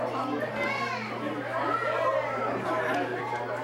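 Several people talking at once, an indistinct overlapping chatter of adult voices in a room, with a child's higher voice among them about half a second in.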